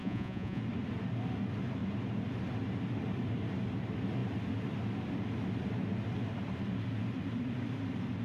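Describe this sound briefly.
Wind and rushing water on a Leopard 45 sailing catamaran beating upwind in about 25 knots of wind.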